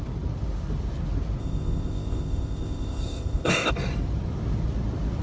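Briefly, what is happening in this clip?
Steady low rumble of a car driving on a wet road in heavy rain, heard from inside the cabin.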